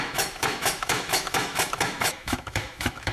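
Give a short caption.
Zucchini knocking down onto a bamboo cutting board.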